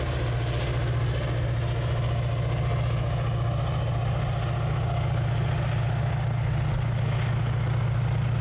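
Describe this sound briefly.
Metra diesel locomotive's engine running under load with a steady deep drone as the train passes, with the rumble of bilevel passenger cars rolling by on the rails.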